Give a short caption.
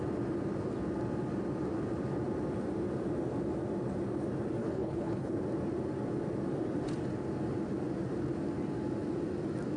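Boeing 787-9's GEnx engines running at takeoff thrust, heard from inside the cabin during the takeoff roll: a loud, steady noise with a strong low hum and a few faint steady tones.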